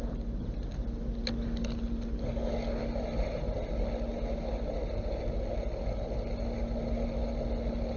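Wind rumbling steadily on the microphone, with a faint steady hum underneath and a single sharp click about a second in.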